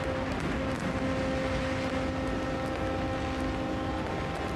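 An engine running steadily with a low rumble and a few held tones, plausibly a motorboat's, with faint sharp crackles of fireworks over it.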